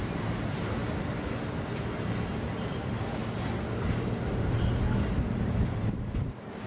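Steel wheels of a KRL electric commuter train's bogies rolling over a railway switch, a steady low rumble of wheels on rail. It grows louder toward the middle, then drops off suddenly about six and a half seconds in.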